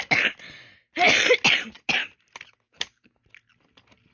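A person coughing twice in rough bursts, followed by a few single sharp clicks.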